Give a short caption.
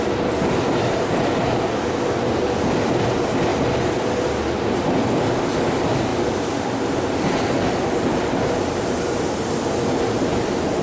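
Seibu 10000 series limited express electric train running slowly through a station platform, with a steady rumble and hum.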